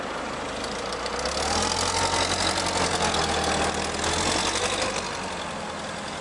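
A Daewoo cushion-tire forklift's freshly rebuilt Hercules 2.7-litre LP-gas engine running as the forklift drives off. It gets louder and higher from about one and a half seconds in, then eases back down over the last couple of seconds.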